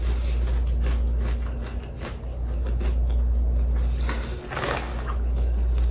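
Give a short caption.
A person chewing a mouthful of kettle corn popcorn.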